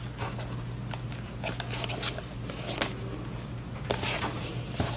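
Soft rustling and light taps of a small cardboard toy box being turned over in the hands, with a sharper tap about three seconds in.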